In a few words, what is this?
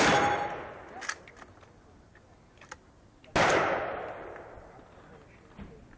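shotgun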